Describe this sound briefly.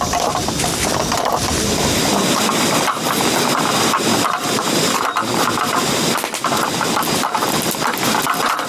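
Camp-fire wood being handled and chopped: dry twigs and kindling rustling over a faint hiss.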